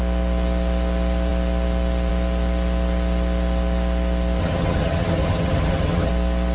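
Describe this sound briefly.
Steady low electrical mains hum with a faint hiss, unchanging throughout; no cutting or machine sounds stand out.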